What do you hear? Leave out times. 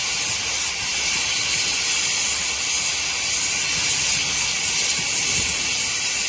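Steam hissing loudly and steadily from the cylinder drain cocks of NSW AD60-class Beyer-Garratt steam locomotive 6029 as it passes, slowly fading as it draws away.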